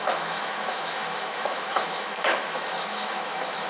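Marker writing on a whiteboard, faint, with a few short strokes and taps of the tip on the board, the loudest about two and a half seconds in.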